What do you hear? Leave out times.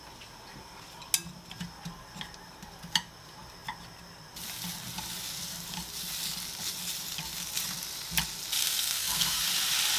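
A few sharp taps over a quieter start.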